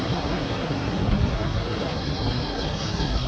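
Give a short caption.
Steady rush of wind.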